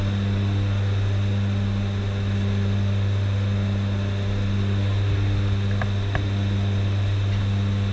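The twin turboprop engines and propellers of a Short Skyvan drone steadily at jump-run power, heard inside the cabin with the rear ramp door open. The drone has a slow rise and fall in its tone over a constant rush of air.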